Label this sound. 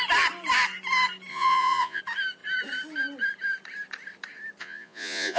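human voice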